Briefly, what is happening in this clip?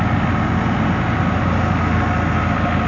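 New Holland Dabung 85 tractor running at a steady speed while it drives a wheat thresher through its PTO, the engine and the thresher making one constant drone with a steady high hum over it, as sheaves of wheat are fed in.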